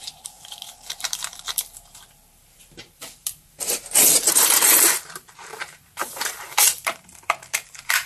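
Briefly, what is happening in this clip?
Scissors snipping open small rubber balloons.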